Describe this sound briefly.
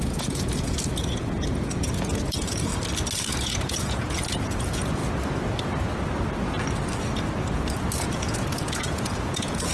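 Metal climbing gear, carabiners and cams racked on a harness, clinking in scattered light clicks as a climber moves up a rock crack.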